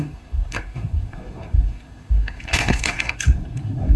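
Thin plastic protective film being peeled off a phone's screen and handled: a few scattered ticks, then a denser crackle of crinkling plastic between about two and a half and three and a half seconds in.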